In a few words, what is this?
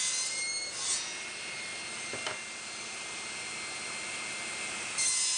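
table saw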